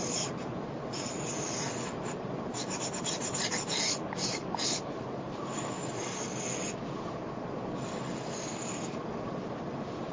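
Felt-tip marker drawing lines on painted corrugated cardboard: faint scratchy strokes, several longer ones spaced a second or two apart, and a quick run of short strokes about two and a half to four and a half seconds in.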